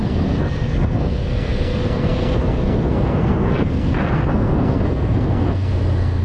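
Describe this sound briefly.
Kawasaki 400 naked bike's parallel-twin engine running at a steady highway cruise, with a low engine hum under heavy wind noise on the microphone.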